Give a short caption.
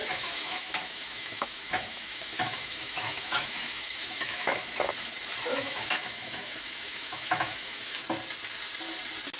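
Burger patties sizzling in a hot ridged griddle pan, a steady hiss broken by short clicks and scrapes of tongs and a fork on the pan as the burgers are turned.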